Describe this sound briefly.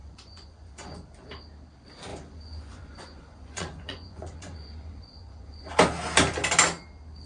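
Hand-operated band saw blade tooth setter being worked: scattered light metal clicks and knocks as the lever is squeezed to set each tooth and the advancer steps the blade along.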